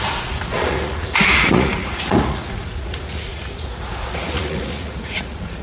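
Door of a Ford Ranger pickup being opened and handled: a few sharp clicks and knocks from the latch and door between about one and two seconds in, the middle one loudest, over a steady low rumble of camera handling.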